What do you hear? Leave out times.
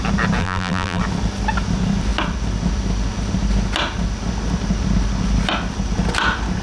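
A small motor running with a steady low hum.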